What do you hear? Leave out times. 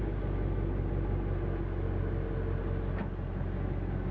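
Spyker C8 Aileron's V8 idling steadily after a start-up, a low, even exhaust note.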